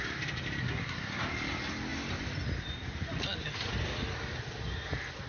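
Street traffic noise with a motorcycle engine running close by and indistinct voices mixed in; a brief sharp knock or click sounds nearly three and a half seconds in.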